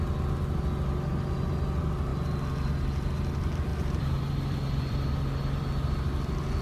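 Helicopter in flight heard from inside the cabin: a loud, steady drone of engine and rotor with a strong low hum.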